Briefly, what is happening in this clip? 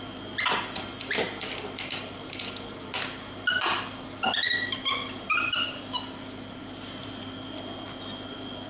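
Capuchin monkey giving short, high squeaky chirps that slide in pitch, about twenty in all, mixed with sharp clicks as it handles a plastic bottle and twists off its cap. A steady low hum and a faint high steady tone run underneath.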